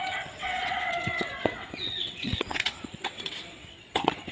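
A rooster crows once, one long call of nearly two seconds, and a bird gives a short high chirp just after. Throughout, a spoon clicks and scrapes against the hard wood apple shell and steel bowl as the pulp is dug out.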